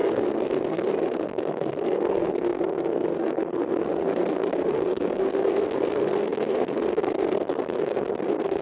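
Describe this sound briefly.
Mazda MX-5 four-cylinder engine at racing revs, heard inside the car, its pitch drifting slowly up and down as the throttle varies, over steady wind and road noise.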